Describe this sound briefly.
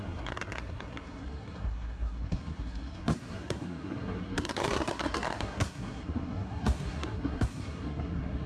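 Large fireworks display.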